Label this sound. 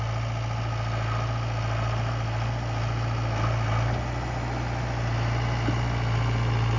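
diesel engine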